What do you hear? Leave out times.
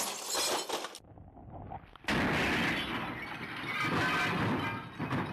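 A printer smashed with a nail-spiked baseball bat: loud crashes of its plastic casing splitting and the glass inside shattering, in three loud stretches.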